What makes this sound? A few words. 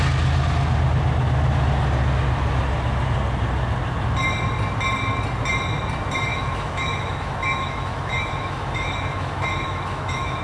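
diesel locomotive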